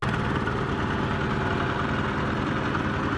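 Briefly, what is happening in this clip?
Single-cylinder diesel engines of two-wheel power tillers running steadily as they pull trailers.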